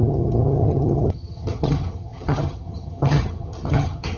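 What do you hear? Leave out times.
Wood fire drawing in a brick stove's firebox behind a closed cast-iron door, a steady low roar.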